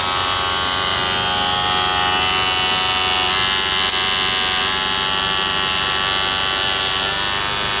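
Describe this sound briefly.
Isuzu Giga truck's diesel engine idling steadily.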